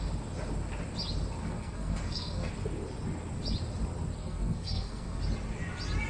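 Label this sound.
bird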